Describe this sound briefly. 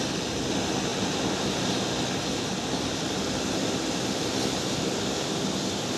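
Engines of a De Havilland Canada Dash 8-400 turboprop running with propellers turning: a loud, steady drone and rush of engine noise with a low hum underneath.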